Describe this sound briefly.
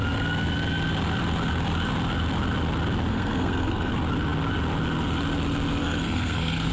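Aston Martin Vanquish's V12 idling with a steady low rumble.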